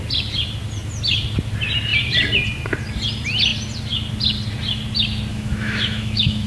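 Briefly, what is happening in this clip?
Small birds chirping over and over, many short high chirps overlapping throughout, over a steady low hum.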